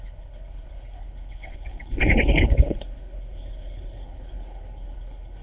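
A brief animal call, under a second long, about two seconds in, over a steady faint background hiss.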